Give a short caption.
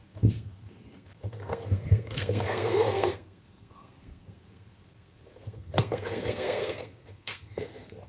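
Flat shoelace being threaded and pulled through the eyelets of a sneaker: about four swishing rubs of lace drawn through, with light taps and clicks of handling in between.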